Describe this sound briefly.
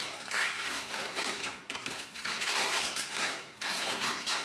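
Latex twisting balloons rubbing and squeaking against each other as a long balloon is twisted and wrapped around other bubbles.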